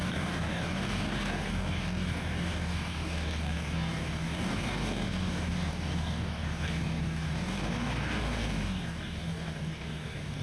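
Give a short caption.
1997 Jeep Cherokee XJ's 2.5 four-cylinder turbo diesel engine running at low revs as the Jeep crawls over muddy ground.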